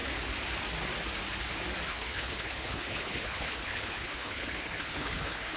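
Water pouring from spouts in a wall into a tiled fountain pool, a steady rushing splash.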